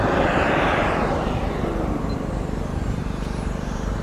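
JetCat P180 model jet turbine running at low power as the 1/6-scale F-16 model taxis: a rushing hiss that swells over the first second and a half, then eases to a quieter, steady run.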